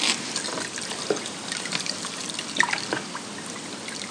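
A wooden stick stirring warm water in a plastic bucket to dissolve textile-dye salt for a dye bath: faint dripping and sloshing, with a few light clicks.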